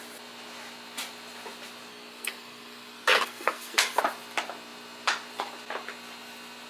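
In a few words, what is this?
heat gun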